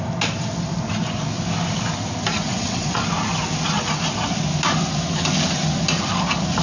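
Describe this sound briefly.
Bacon and boudin sausage sizzling in a stainless steel pan while a metal utensil stirs them, clicking and scraping against the pan many times.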